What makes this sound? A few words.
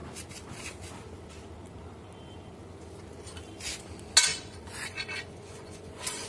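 steel railing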